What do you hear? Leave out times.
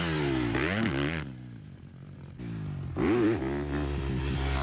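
Motocross bike engine revving up and easing off over and over as it is ridden around a dirt track, its pitch climbing and dropping with the throttle and gear changes. There are short lulls between stretches.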